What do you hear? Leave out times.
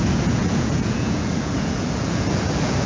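Heavy storm surf breaking and washing up the beach as a steady rushing noise, with wind rumbling on the microphone.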